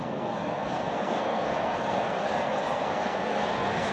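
A packed football stadium crowd making a loud, steady din.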